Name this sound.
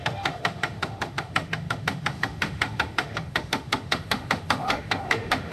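spatula on griddle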